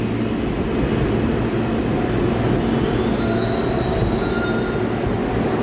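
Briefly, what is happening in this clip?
R160A subway train pulling into the station and slowing to a stop, a loud steady rumble of steel wheels on the rails.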